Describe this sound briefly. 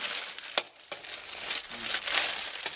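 Clear plastic bag crinkling as it is handled and pulled around a new headlight bowl assembly.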